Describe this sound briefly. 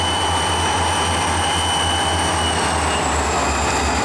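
Diesel freight locomotives working hard as they pass close by, hauling a heavy loaded scrap train up a grade, with a low engine throb under a high steady whine.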